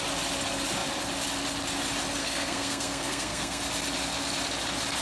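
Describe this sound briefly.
John Deere 9600 combine harvesting corn and unloading on the go into a grain cart pulled by a John Deere 4640 tractor.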